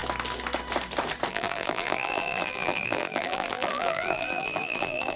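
Audience applauding with dense, steady clapping, with voices cheering over it.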